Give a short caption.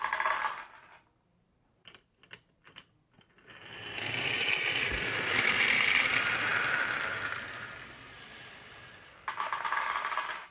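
Marbles rolling down a toy marble run's plastic spiral tracks, a steady rolling rattle that swells and fades in two long runs.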